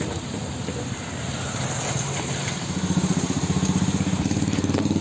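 Small vehicle engine running on the road, a low pulsing drone that grows louder about three seconds in as it comes nearer.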